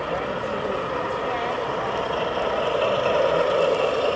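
A model train running amid indistinct crowd chatter in an exhibition hall, the running sound growing louder about three seconds in.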